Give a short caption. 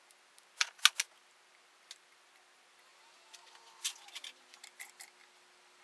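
Hand tools and metal parts being worked on a Briggs & Stratton I/C Series small engine during disassembly: scattered clicks and knocks.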